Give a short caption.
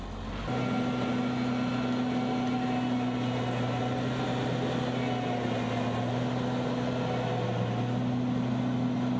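Heavy diesel engines of military earthmoving vehicles, a tracked bulldozer among them, running loudly as it pushes a fallen tree trunk.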